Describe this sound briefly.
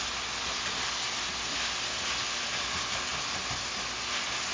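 Beef, potatoes and bell pepper sizzling in a nonstick wok as they are stirred with a plastic spatula.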